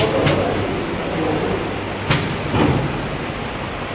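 Steady hum of running machinery, with one sharp click a little over halfway through.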